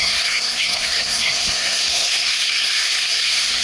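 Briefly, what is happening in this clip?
Mountain bike ridden fast along a dirt trail: a steady rush of tyre noise and wind on the microphone.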